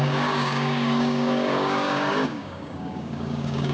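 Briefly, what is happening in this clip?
Monster truck engine from the Stauffer Racing shop revving hard in repeated bursts during a freestyle run. The pitch climbs with each burst of throttle and falls away when it is let off, with several brief lulls between bursts.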